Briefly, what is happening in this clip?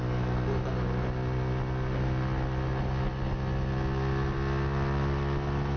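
Motorcycle engine running at a steady cruising pitch.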